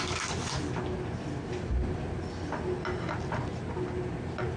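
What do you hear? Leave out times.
Light plastic clicks and taps as a PVC anime figure is handled and fitted onto its round black display base.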